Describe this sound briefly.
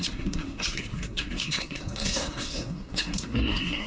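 Cutlery and dishes clinking and tapping in a run of small, irregular clicks.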